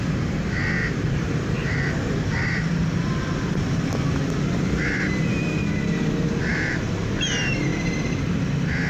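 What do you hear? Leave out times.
Birds calling outdoors.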